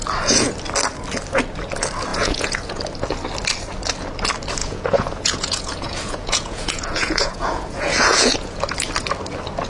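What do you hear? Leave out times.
Close-miked eating of braised pig trotters: biting and gnawing the skin and meat, with chewing and a steady run of irregular sticky clicks and smacks.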